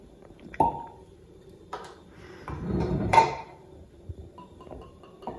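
A few separate clinks and knocks of a glass vodka bottle and its stopper being handled on a wooden counter, the loudest about three and a half seconds in. Near the end, vodka starts pouring from the bottle into a plastic measuring cup.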